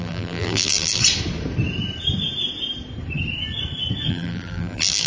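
Cucak jenggot (brown-cheeked bulbul) calling: two loud, fast, harsh rattling bursts ('besetan'), one about a second in and one near the end, with thin whistled notes between them.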